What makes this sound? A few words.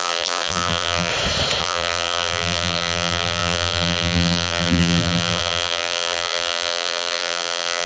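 rock on grate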